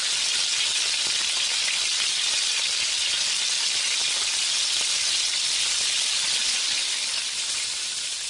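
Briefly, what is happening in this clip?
Gram-flour-battered cauliflower pakoras deep-frying in hot oil.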